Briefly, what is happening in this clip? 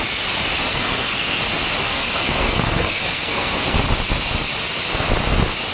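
Angle grinder grinding steel square tubing: a steady high hiss and whine, with brief louder bumps here and there as the disc bites the metal.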